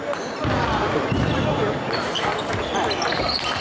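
A table tennis rally: sharp clicks of the ball coming off the bats, one of them a penhold bat with short-pips rubber, and bouncing on the table, with people's voices talking in the background.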